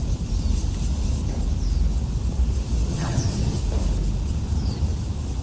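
Outdoor ambience: wind rumbling on the microphone under a steady high insect hum. Three short falling bird chirps come about a second and a half apart, with a few faint knocks in between.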